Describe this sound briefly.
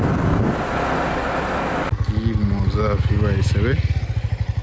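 Motorcycle riding at speed, with wind rushing over the microphone and the engine running underneath.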